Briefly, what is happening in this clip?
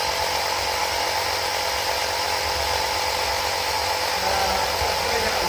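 Portable electric air compressor running steadily as it pumps air through its hose into a rugby ball. It gives an even motor buzz with a steady whine.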